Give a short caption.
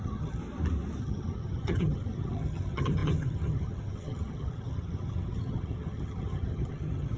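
New York subway train on the elevated 7 line, heard from inside the car, pulling out of a station.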